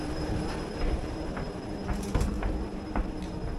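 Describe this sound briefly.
Ambient noise of passengers walking off an airliner through the cabin aisle and along a jet bridge.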